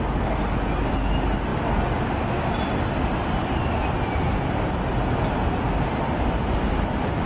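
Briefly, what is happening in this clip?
Steady noise of street traffic on a busy city avenue.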